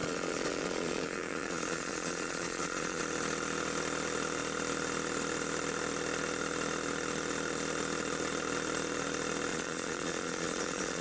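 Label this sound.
model steam engine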